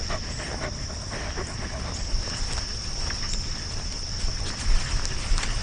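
A steady, high-pitched insect chorus drones throughout, over a low rumble and scattered ticks and knocks that grow louder near the end.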